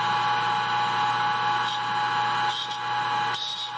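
High-speed toolpost grinder with an angled diamond bit, its motor whining steadily as the bit chamfers the inside end of a wet Pyrex glass tube turning in the lathe. From about two seconds in, a high grinding hiss comes and goes as the bit bites into the glass.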